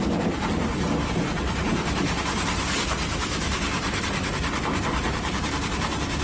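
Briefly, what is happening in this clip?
Hands scrubbing a head of thick shampoo lather: a steady wet, squishing rub of fingers working foam through hair, with a few brief taps.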